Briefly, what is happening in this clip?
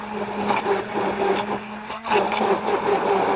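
Immersion (stick) blender running in a tall plastic beaker, puréeing boiled cauliflower with cooking water and olive oil into a cream.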